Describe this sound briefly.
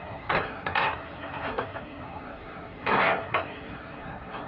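Metal spoon scraping and clinking against a square nonstick pan as sauce is spooned over chicken, in several short strokes.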